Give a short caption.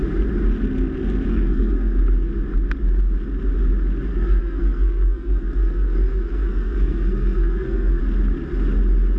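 Four-wheel-drive vehicle driving along beach sand: a steady engine drone with heavy wind rumble on the microphone.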